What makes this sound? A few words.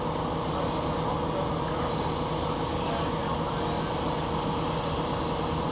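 crane engine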